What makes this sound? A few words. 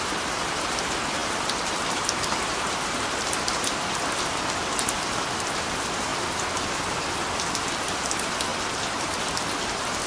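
hiss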